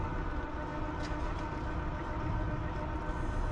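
Wind buffeting the microphone and road rumble from a moving e-bike, with a steady whine from the Ride1Up Cafe Cruiser's hub motor under power.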